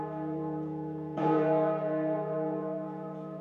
the siege bell war memorial, valetta, malta.
Valletta, Malta, October 2009